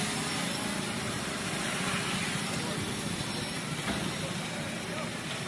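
Steady outdoor street noise with indistinct voices in it.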